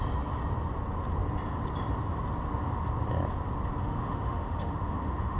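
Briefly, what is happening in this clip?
Steady low rumble and hiss of outdoor background noise, unchanging throughout, with a few faint ticks.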